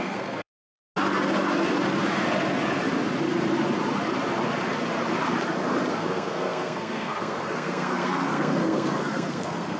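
Steady rushing outdoor background noise with a faint low hum, broken by a brief drop to silence about a second in.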